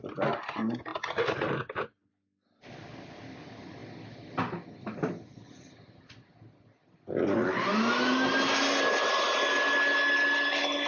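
Shop vacuum switched on about six and a half seconds in, its motor whining up in pitch to speed and then running steadily while its hose sucks dirt and sand out of a utility vehicle's airbox. Before that there are a few knocks and some handling noise.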